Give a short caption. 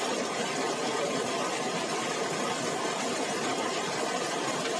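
Heavy rain falling on a zinc sheet roof: a dense, even patter that holds steady throughout.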